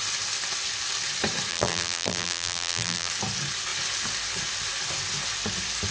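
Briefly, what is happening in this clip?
Food sizzling as it fries in a pan, with a steady hiss. A utensil stirring it knocks and scrapes against the pan over and over.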